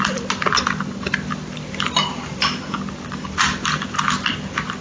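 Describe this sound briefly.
A Rubik's Cube being twisted by hand: a run of irregular, quick plastic clicks and clatter as its layers turn, over a faint steady low hum.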